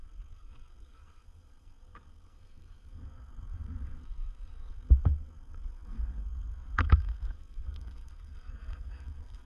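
Skis scraping and hissing over chopped-up snow on a downhill run, with wind buffeting the microphone as a low rumble. Two sharp knocks come about four and a half and six and a half seconds in.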